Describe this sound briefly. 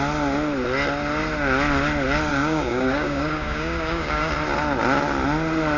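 Jet ski engine revving.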